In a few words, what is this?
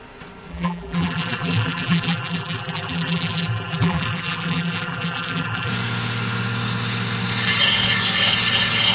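rotary tool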